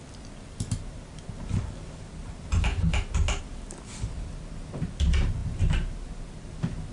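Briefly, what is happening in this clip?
Computer keyboard keys and mouse buttons being pressed: irregular, scattered clicks and taps, some with a dull low thud.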